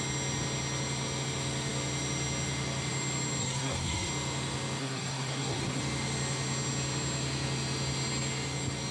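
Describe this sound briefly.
CNC milling machine running: a steady spindle whine with several fixed high tones as a small end mill cuts a metal block held in a vise.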